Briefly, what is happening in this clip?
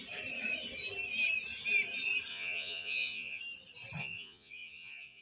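A crowded brood of Japanese quail chicks peeping nonstop, many short high-pitched chirps overlapping one another.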